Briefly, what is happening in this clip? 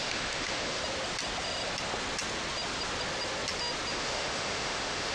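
Outdoor garden ambience at a bird feeder: a steady hiss with a dozen or so sharp ticks at irregular intervals and a faint high tone on and off.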